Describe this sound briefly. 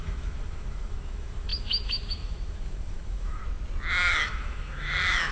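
Birds calling over a low rumble.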